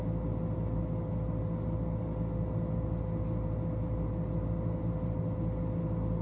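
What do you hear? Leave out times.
Hitachi Sumitomo dredging crane's diesel engine and hydraulics running steadily under load, with a steady whine over the engine drone, as the bucket is worked from the joysticks.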